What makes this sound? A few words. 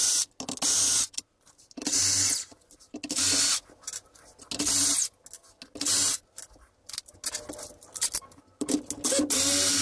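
screwdriver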